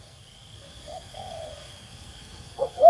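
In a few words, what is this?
dove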